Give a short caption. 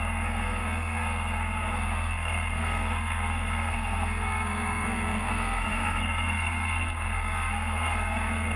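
Motorcycle engine running steadily while cruising at highway speed, with an even, unchanging drone.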